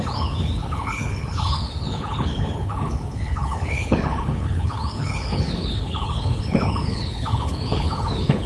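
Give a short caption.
Several birds calling.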